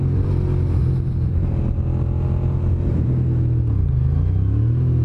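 Motorcycle engine running steadily while riding, heard from the rider's seat. Its pitch dips briefly about four seconds in and then climbs back.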